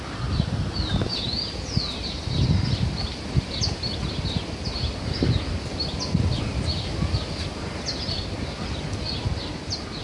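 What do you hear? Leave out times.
Many small birds chirping continuously in short rising and falling calls, with occasional low rumbling bursts underneath.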